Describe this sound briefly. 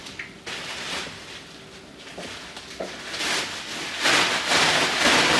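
Kitchen clatter of dishes and utensils: knocking and clinking in four separate bursts.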